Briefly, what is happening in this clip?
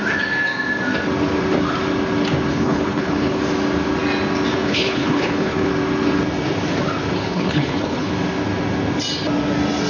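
Amada ITS-2 25.12 CNC press brake running.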